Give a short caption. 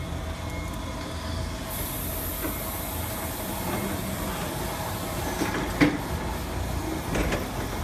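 Battery-electric stand-up forklift running.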